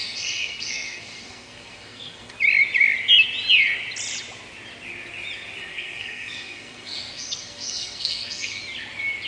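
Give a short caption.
A small bird singing.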